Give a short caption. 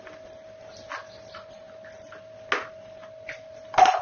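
Close-up eating sounds of crispy KFC spicy fried chicken: irregular crunching and crackling bites and chewing, with several louder crunches. A steady hum-like tone sits underneath throughout.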